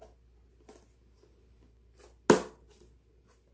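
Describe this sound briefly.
Lid of a plastic airtight food container being pressed shut.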